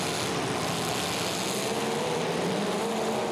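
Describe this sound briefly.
Several demolition derby car engines revving hard and loud, their pitches rising and falling again and again over one another.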